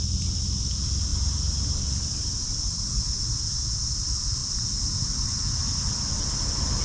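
Steady, high-pitched drone of an insect chorus from the creek-side woods, unbroken throughout, over a low rumble.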